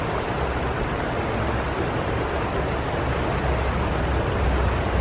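Steady outdoor night ambience: an even rushing noise with a thin, steady high whine above it. A low rumble swells near the end.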